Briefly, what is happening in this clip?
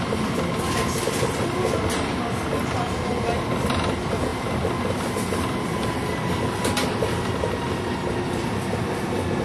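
Riding inside a moving train car: steady running noise with a faint steady whine and scattered clicks of the wheels over the track.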